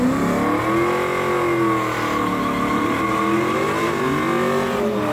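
Fourth-generation Chevrolet Camaro's engine revving hard and held at high revs during a burnout, rear tyres spinning and smoking. The pitch climbs steeply at the start, wavers as the throttle is worked, and dips then climbs again about three and a half to four and a half seconds in.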